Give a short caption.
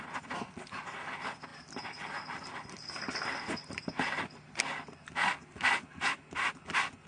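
Hand rubbing and knocking on a camera's fisheye lens, picked up close on the camera's own microphone as handling noise.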